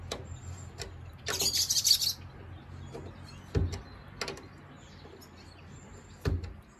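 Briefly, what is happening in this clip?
Open-ended steel spanner working a nut on a Land Rover Series III windscreen frame: scattered light metallic clicks and taps.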